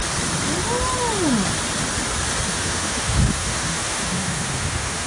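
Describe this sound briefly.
Steady rushing wind through trees.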